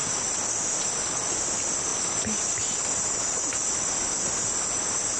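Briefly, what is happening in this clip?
Steady night-time insect chorus, a continuous high-pitched trilling with a slight pulse, with faint rustles and clicks from a cloth bag being handled.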